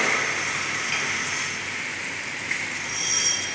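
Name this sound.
band saw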